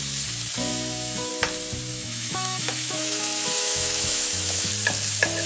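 Food sizzling and frying in a hot pan while it is stirred, with a few sharp taps of the utensil against the pan.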